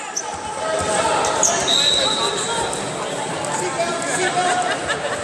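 Voices of coaches and spectators calling out in a large, echoing sports hall, with scattered thuds and a few short, high squeaks from wrestlers' shoes on the mat as they grapple.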